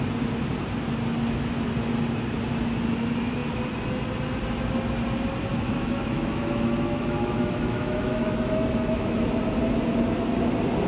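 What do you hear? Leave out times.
Seoul Line 4 electric subway train pulling out of the station. Its traction motors give a whine of several tones rising in pitch as it gathers speed, over the rumble of the cars running past.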